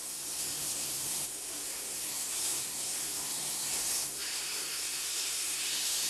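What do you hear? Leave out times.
Bench grinder running.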